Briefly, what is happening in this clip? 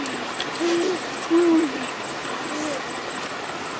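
A bird hooting.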